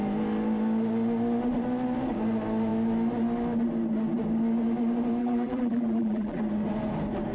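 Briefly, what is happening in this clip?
Peugeot 106 rally car's four-cylinder engine heard from inside the cockpit at full stage pace.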